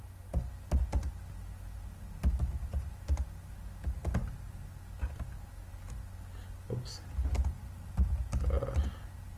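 Computer keyboard keystrokes: irregular clacks and taps in short runs as commands are typed, over a steady low hum.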